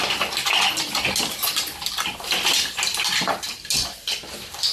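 Macaw playing with a hanging toy of wooden blocks and plastic pieces: irregular clattering, clicks and knocks as the pieces swing and bang together.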